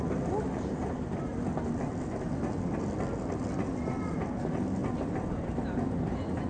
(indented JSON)
{
  "title": "Bruxelles Airport (BRU), Belgium - on the sliding carpets",
  "date": "2012-10-25 08:45:00",
  "description": "Brussels airport, passengers arriving at the terminal and carrying trolleys on the sliding carpets connecting the terminal with the departure gates",
  "latitude": "50.90",
  "longitude": "4.48",
  "altitude": "37",
  "timezone": "Europe/Brussels"
}